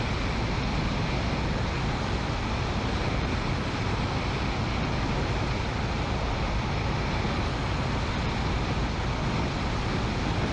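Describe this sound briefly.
Wind rushing steadily over an outside-mounted camera's microphone on a moving car, mixed with the car's road and engine noise.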